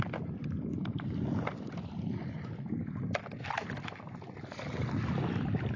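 Wind rumbling on the microphone and water sloshing, with scattered sharp clicks, one standing out about three seconds in.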